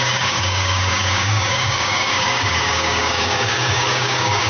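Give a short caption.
A Roomba robot vacuum running on carpet, its motor giving a steady hiss.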